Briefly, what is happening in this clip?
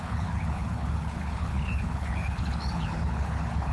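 Outdoor ambience.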